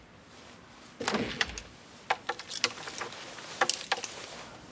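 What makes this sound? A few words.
cupboard door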